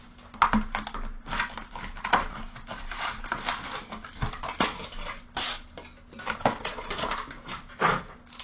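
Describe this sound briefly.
Hockey card packaging being torn open by hand.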